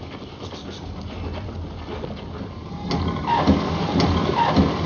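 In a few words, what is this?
rain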